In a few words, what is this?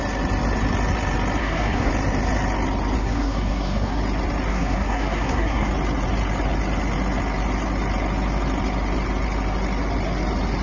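engine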